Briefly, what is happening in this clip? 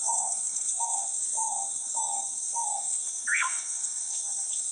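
Natural ambience of insects and birds.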